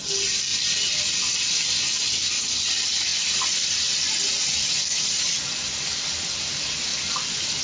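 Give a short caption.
Marinated chicken skewers sizzling in a hot, lightly oiled ridged grill pan as they are laid in one by one.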